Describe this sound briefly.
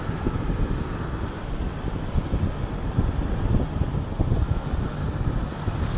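Vehicle driving over a rough, snow-covered dirt road, heard from inside the cab.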